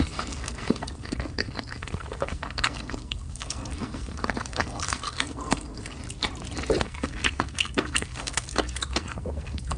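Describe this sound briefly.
Close-miked eating of spicy chicken: repeated bites, crunches and wet chewing with smacking clicks.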